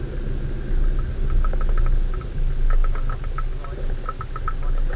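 A 4x4's engine runs low and steady as the vehicle creeps along a muddy track. Over it come many quick, irregular squeaky clicks that grow busier after the first second or so.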